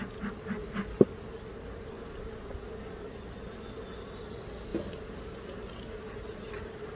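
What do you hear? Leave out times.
Honey bees buzzing steadily around an opened Langstroth hive, with a few light knocks.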